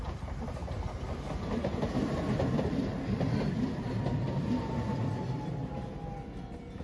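Hiroden (Hiroshima Electric Railway) tram no. 3908 passing close by, its wheels clacking rapidly over the rails. The sound builds to its loudest about two and a half to three and a half seconds in and then fades, with a faint whine that falls in pitch as the tram goes by.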